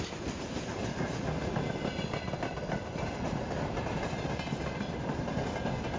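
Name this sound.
freight train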